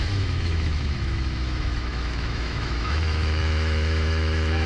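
Small single-cylinder bike engine on a ride: the revs fall off as the throttle is let off, then pick up again about three seconds in and hold steady.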